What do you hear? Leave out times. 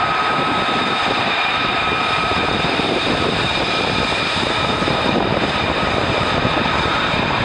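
F-35's single Pratt & Whitney F135 turbofan at taxi power: a steady high whine in several pitches over a broad rushing noise.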